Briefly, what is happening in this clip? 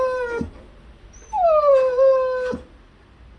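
A dog whining.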